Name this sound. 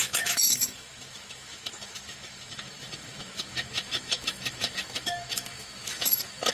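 tyre tools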